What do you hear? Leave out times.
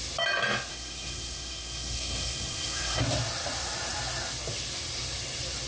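Food sizzling steadily in a pot on the stove while it is stirred.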